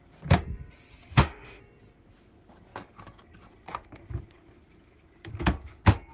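Lid and latch of a Blizzard Box portable 12-volt compressor fridge being shut and worked by hand: sharp clunks and clicks, two loud ones about half a second in and two more around five and a half seconds in, with a few lighter clicks between.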